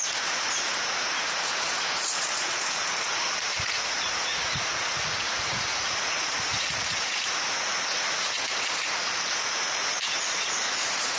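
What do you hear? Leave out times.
Insects chirring in a steady high-pitched drone, with a few scattered short clicks and faint low knocks.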